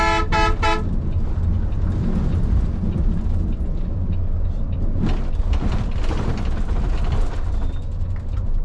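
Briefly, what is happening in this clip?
Bus running on the road with a steady low engine and road rumble.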